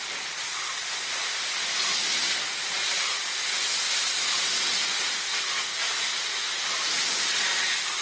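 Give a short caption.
Power jet (rain gun) sprinkler shooting a long jet of water: a steady hiss of spray, swelling louder several times.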